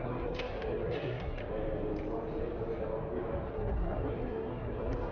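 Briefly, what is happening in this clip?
Indistinct speech with no clear words.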